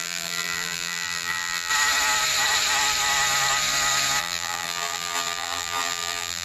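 Dremel rotary tool on its lowest speed, running a fine brush bit against a plastic gauge-face overlay to scrub off its green tint: a steady, low whir whose pitch wavers as the bit works the surface.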